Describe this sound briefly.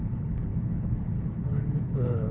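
Steady in-cabin road noise of a car driving at an even speed: a low, unbroken rumble of engine and tyres.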